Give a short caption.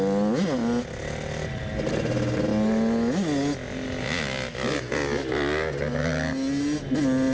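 Yamaha YZ85 two-stroke dirt bike engine revving up and down through the gears on the move.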